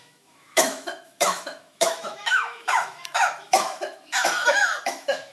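Repeated coughing: about ten short coughs in quick succession, each starting sharply and trailing off in a voiced rasp.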